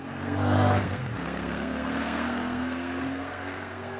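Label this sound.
motorcycle engine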